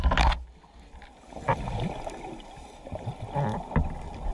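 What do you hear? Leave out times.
Scuba diver's regulator breathing, heard underwater.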